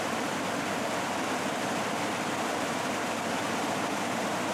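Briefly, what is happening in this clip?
Muddy floodwater pouring over a submerged bridge and churning into white rapids below: a steady, loud rush of water that does not let up.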